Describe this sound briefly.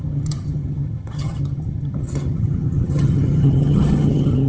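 Wooden spoon stirring thick flour-and-water martabak batter by hand in a plastic tub, as the batter is worked until smooth. It makes a low rumble that swells and fades, with a few sharp knocks of the spoon against the tub.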